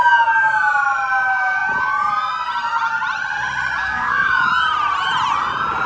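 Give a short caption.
Sirens of police cars and a fire engine driving past, several sounding at once. Slow rising-and-falling wails overlap.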